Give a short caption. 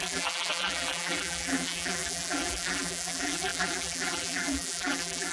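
American S160 steam locomotive standing in steam.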